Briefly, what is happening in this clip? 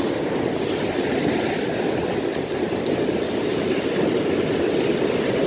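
Sea surf washing and churning against rocks below, a steady rushing noise that swells and eases a little without breaking off.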